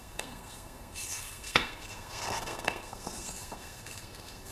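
Glossy magazine page being turned by hand: paper rustling and crinkling, with one sharp crackle a little under two seconds in.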